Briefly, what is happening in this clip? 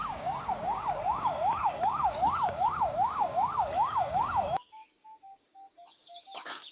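Police car siren in a fast yelp.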